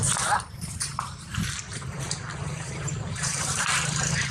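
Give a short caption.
Dry leaves and grass rustling and crackling underfoot.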